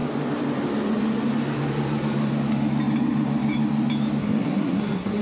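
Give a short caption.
Heavy-duty rotator wrecker's diesel engine running steadily.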